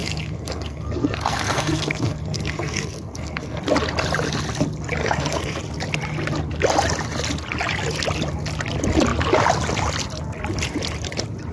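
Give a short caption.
Lake water splashing and trickling around an inflatable kayak as it is paddled.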